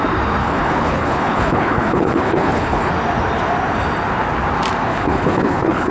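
Distant fireworks bangs and pops in two quick clusters, one about two seconds in and another near the end, over a steady rumble of city traffic.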